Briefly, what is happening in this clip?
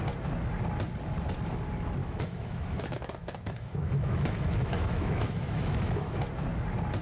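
Fireworks going off in a continuous barrage.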